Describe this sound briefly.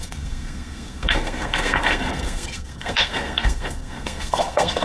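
Trading cards and their packaging being handled on a table: soft rustling and sliding.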